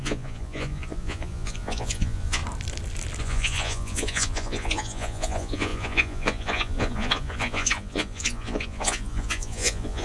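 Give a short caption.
Close-miked chewing of takoyaki: a dense, continuous stream of wet mouth clicks and soft crunches as the balls are bitten and chewed.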